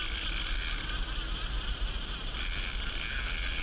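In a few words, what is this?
fishing reel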